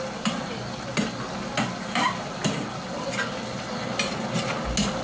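Long metal spatula clicking and knocking against the inside of a stainless steel pot as pork pieces are stirred, about seven irregular taps, over a faint steady sizzle.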